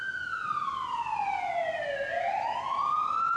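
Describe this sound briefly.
Police car siren wailing.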